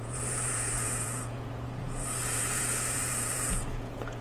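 Three breathy hisses of air drawn through a Golden Greek Penelope rebuildable atomizer, each lasting a second or more with short pauses between, as someone pulls on it to vape.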